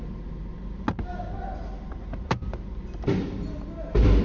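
Flat-blade screwdriver clicking and knocking against the back of a Toyota RAV4's steering wheel as it is pressed into the lock hole to release the airbag catch: two sharp clicks, then two duller knocks, the second the loudest.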